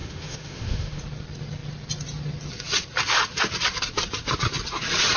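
Paper towel rubbing and scrubbing over a 3D-printed PLA cap, wiping back a fresh black paint wash. The rustling comes in short strokes from about two and a half seconds in, after a near-quiet start.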